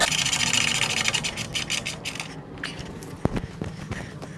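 Hand ratchet clicking quickly as skid plate bolts are run in and tightened, for about two seconds, then quieter handling with a light knock near the end.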